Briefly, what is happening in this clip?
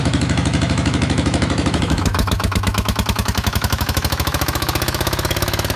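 Single-cylinder Detroit Diesel 1-71 two-stroke diesel running.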